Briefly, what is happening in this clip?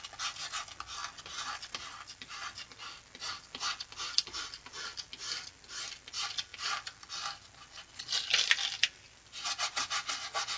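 Fingertip rubbing dried masking fluid off cold-pressed watercolour paper: soft, quick, repeated scratchy strokes.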